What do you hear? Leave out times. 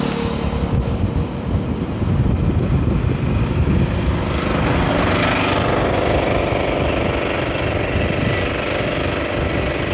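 Wind buffeting the microphone on a moving motorcycle, with a steady low rumble.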